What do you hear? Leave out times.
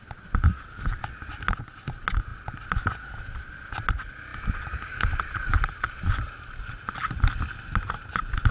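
Dirt bike ridden slowly over a rutted dirt track: a steady hum with many irregular knocks and rattles from the bumps.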